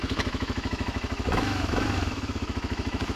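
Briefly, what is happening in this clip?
BMW G 650 Xcountry's single-cylinder engine running steadily at idle.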